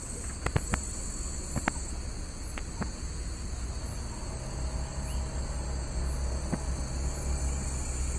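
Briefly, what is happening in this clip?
A steady, high-pitched chorus of insects, over a low rumble.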